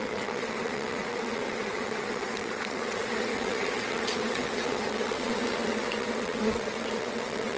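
A swarm of honey bees buzzing, a steady dense hum of many wings. A brief low bump sounds about six and a half seconds in.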